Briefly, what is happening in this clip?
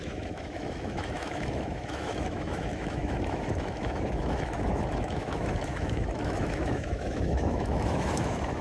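Steady wind rumbling and buffeting on the microphone of a mountain bike under way on a dirt track, with the bike's rolling noise mixed in.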